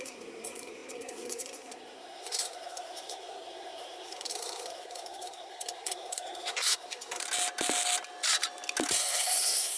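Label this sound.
metal parts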